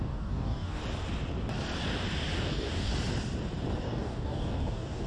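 Wind buffeting the microphone over the wash of sea surf on the shore. A wave surges in with a louder hiss at about two seconds and fades out a couple of seconds later.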